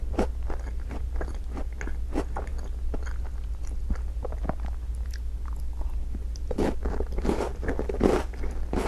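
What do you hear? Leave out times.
Close-up chewing of Tim Tam chocolate-coated biscuits: a steady run of crunches and small mouth clicks.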